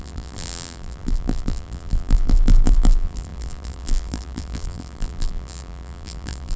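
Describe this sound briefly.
A flat paintbrush scratching and dabbing acrylic paint onto paper and mixing it on a paper palette: a quick, uneven run of short bristle strokes that swells and fades.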